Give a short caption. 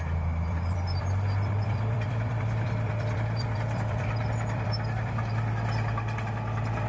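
Heavy diesel engine of earthmoving machinery running steadily at work.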